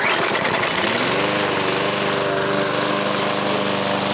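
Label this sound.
lawn mower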